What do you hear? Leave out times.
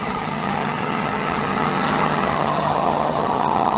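Loaded Mack tri-axle dump truck's diesel engine and tyres, growing steadily louder as the truck approaches along the road. The engine note comes and goes in stretches.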